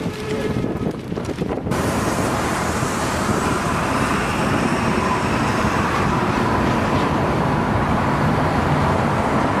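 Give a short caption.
Traffic on a busy city street.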